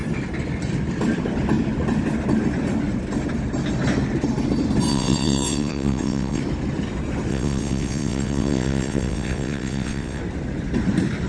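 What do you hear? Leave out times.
Freight cars rolling past close by.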